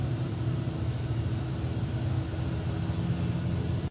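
Dump truck's diesel engine running steadily, heard from inside the cab: a continuous low drone with a faint steady whine above it.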